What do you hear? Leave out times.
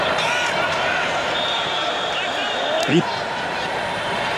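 Steady stadium ambience on a college football TV broadcast: an even wash of crowd and field noise, with faint distant voices heard through it.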